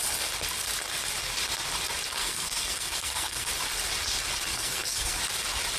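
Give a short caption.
Steady light rain under an umbrella, a soft hiss scattered with sharp ticks of single drops striking the umbrella and wet pavement.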